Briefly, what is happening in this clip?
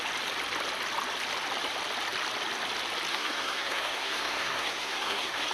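Shallow river running over stones.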